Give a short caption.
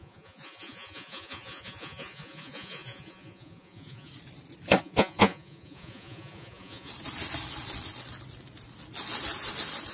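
Small perilla seeds rattling and swishing around a plastic basin as it is swirled for winnowing, in pulsing stretches.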